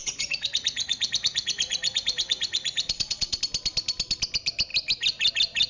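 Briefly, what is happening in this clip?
Lovebird's long, fast chattering call ("ngekek").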